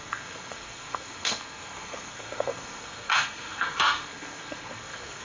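Mouth sounds of a person eating and tasting food: a soft lip smack about one and a half seconds in, then two sharper smacks with a short breath, a little past three seconds and at four seconds.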